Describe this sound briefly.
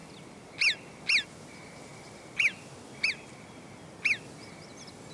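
Marmot alarm whistles.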